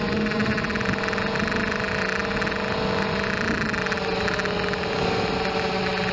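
Blade 200QX mini quadcopter's brushless motors and propellers whining steadily, heard close through the camera mounted on the craft, the several tones shifting in pitch a little as the throttle changes.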